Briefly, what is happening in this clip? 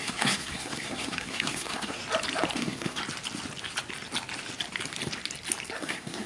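Dogs lapping and licking wet puppy gruel from a plastic bowl and plate, a steady stream of irregular wet smacks and clicks.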